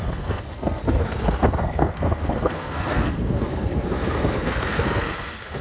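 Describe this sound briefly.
Wind noise rumbling on the microphone of a skier moving downhill, with skis hissing and scraping over packed, cut-up snow, the scraping swelling on the turns.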